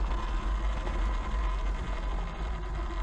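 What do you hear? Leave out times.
Riding an Eride Pro SS electric dirt bike on a trail: heavy wind rumble on the microphone and tyre and trail noise.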